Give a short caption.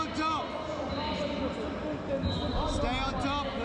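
Several people talking and calling out in a large, echoing sports hall, with scattered sharp thuds.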